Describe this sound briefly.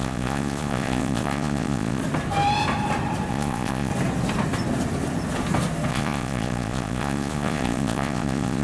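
Full-size passenger train passing close by, its coaches' wheels clattering steadily over the rail joints.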